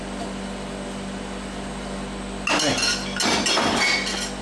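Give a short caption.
Metal whisk clinking and scraping against a metal jug as chocolate ganache is poured out and scraped from it.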